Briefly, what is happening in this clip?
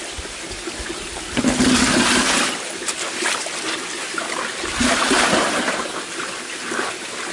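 Shallow stream water trickling, with splashing from hands and a plastic dipper as cabbage leaves are rinsed and water is scooped into a bucket.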